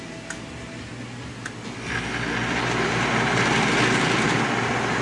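1966 Admiral Royal 106 window air conditioner's compressor kicking on over the running fan. Two faint clicks come first. About two seconds in, a low hum and rushing noise swell up and then run steadily as the unit starts building head pressure.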